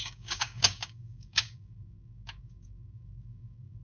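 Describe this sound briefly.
Plastic food packaging crinkling and clicking as a meringue box and a clear plastic berry clamshell are opened and handled.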